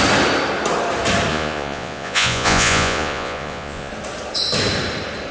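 Squash ball being struck by rackets and hitting the walls during a rally, several sharp hits echoing in the enclosed court. A steady high squeak, typical of court shoes on the wooden floor, comes in over the last second or so.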